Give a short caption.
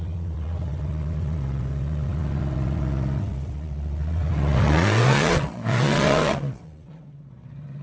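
Rock bouncer buggy's engine working steadily under load on a near-vertical rock climb.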